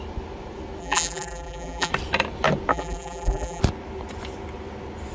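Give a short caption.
Scattered sharp clicks and clinks of a screwdriver and small parts against a Jabsco marine toilet's pump housing as a seal is pried out of it and the tools are set down on the table.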